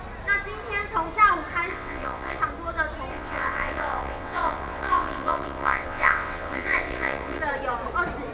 Qingdao E. Rd., Taipei City - Student activism
Student activism, Walking through the site in protest, People and students occupied the Legislative Yuan